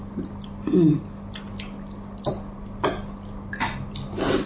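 Eating with the hands at a table: chewing and fingers tearing at fried fish and rice, with a scatter of short clicks and crackles. A brief low hum from a voice about a second in.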